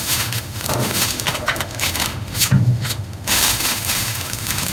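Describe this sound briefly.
Clear plastic packaging bags crinkling and rustling in irregular bursts as they are handled and opened.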